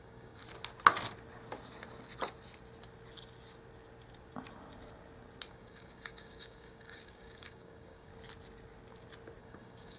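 Small rustles, crinkles and light clicks of a tiny printed paper box being pinched and folded by hand. The loudest is a cluster of sharp rustles with a knock about a second in, then only scattered soft clicks.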